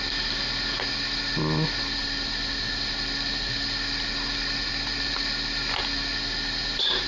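A few sharp plastic clicks over a steady hiss, the loudest near the end, as fingers pry at the back cover of a Motorola C350 mobile phone; the cover is stuck and will not come off.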